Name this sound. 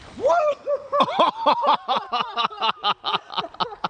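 balloon explosion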